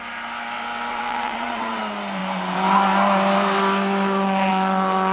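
Rally car engine running hard as the car approaches, getting steadily louder, its note dropping once about two seconds in.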